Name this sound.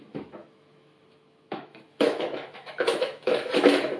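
cosmetic bottles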